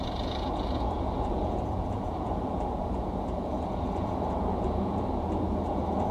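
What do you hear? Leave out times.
Steady freeway traffic passing, a low rumble of tyres and engines.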